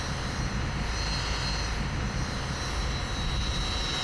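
Quadcopter drone's propellers whining steadily with a high tone, over a low rumble. The sound cuts off suddenly at the end.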